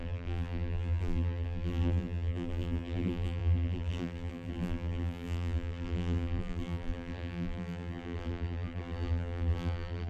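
Open-top hopper cars rolling past on the track: a steady rumble of steel wheels on the rails with scattered clicks and clanks and a faint steady hum underneath.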